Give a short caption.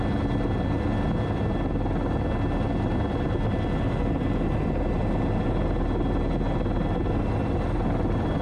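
Airbus H125 (AS350 B3) single-turbine helicopter heard from inside its cockpit in flight: the main rotor and turbine running steadily, with a steady high whine over a low rumble.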